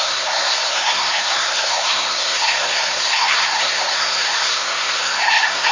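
Plastic highlighting cap squeaking as a metal hook needle pulls strands of hair through its holes, in a few short clusters of squeaks over a steady faint hiss.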